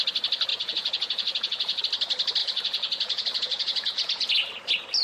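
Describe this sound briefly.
Eurasian tree sparrow chirping in a fast, continuous chatter, a bird-lure recording.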